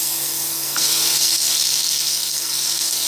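Whole climbing perch (koi fish) sizzling as they are slid one by one into hot mustard oil in a karai. The sizzle grows louder about a second in as another fish goes into the oil.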